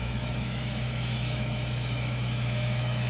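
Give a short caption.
Diesel engine of a 2006 Volvo EW55B wheeled excavator running steadily while the machine works its hydraulics, slewing the upper structure with a loaded bucket.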